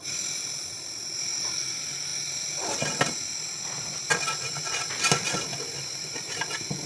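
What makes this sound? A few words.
ladle and pot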